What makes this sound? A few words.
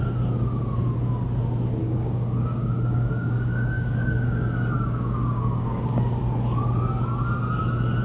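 siren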